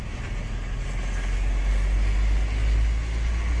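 A car's engine and road rumble heard from inside the cabin, a deep steady drone that grows louder about half a second in as the car pulls away from a turn.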